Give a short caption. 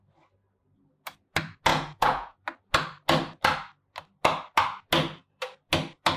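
Small magnetic balls snapping together.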